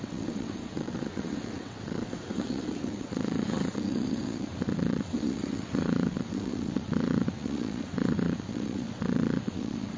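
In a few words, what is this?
cat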